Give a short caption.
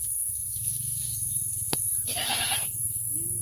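Goat bleating.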